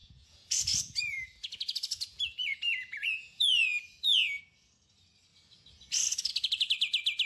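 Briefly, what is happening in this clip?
Streak-eared bulbul (kapas tembak) singing and calling.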